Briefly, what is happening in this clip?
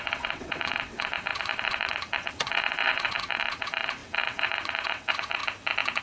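Geiger counter clicking rapidly and irregularly into a near-continuous crackle. It is picking up radiation from the radium luminous paint on old clock dials.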